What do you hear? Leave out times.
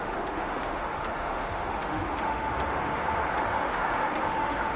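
Steady rush of a shallow river running over stones, with a faint, regular ticking throughout.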